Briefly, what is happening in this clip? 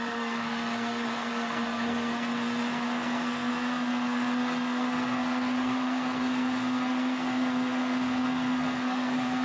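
Forage harvester chopping standing maize, with a tractor's engine running alongside: a steady machine hum with a constant droning tone held throughout.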